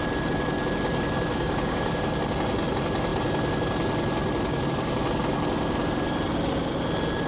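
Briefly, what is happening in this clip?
Bell 412 helicopter in forward flight, heard inside its cockpit: steady rotor and twin-turbine engine noise with a constant high whine.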